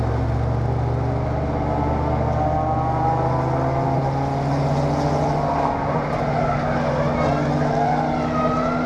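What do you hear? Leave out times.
Race car engine heard from inside the cabin, running hard at speed on the track.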